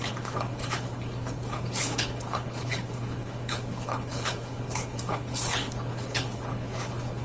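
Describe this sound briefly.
Close-miked biting and chewing of sauce-soaked boiled corn on the cob, with many small sharp clicks and crunches as kernels are bitten off. A steady low hum runs underneath.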